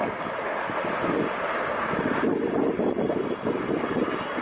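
Passenger train coaches passing through a station at speed: a steady, loud rush of wheel and rail noise, easing off slightly near the end.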